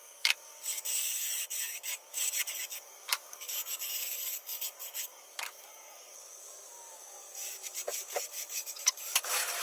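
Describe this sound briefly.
Hand-held turning tool cutting a spinning maple and purpleheart ornament on a wood lathe.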